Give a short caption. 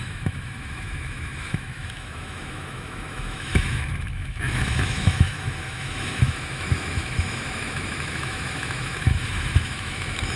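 Wind rushing over a skydiver's camera in the air, a steady rush broken by many short low thumps of buffeting, with two brief dips.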